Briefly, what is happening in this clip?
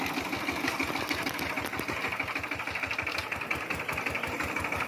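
Single-cylinder diesel engine of a two-wheel power tiller running under way, a fast, even knocking beat.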